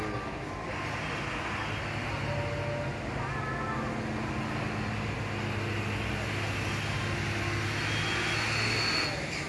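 Steady low drone of heavy diesel engines running, with an even rushing noise over it.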